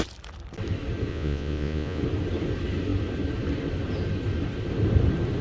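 Passenger train running, a steady rumble that starts about a second in after a brief click.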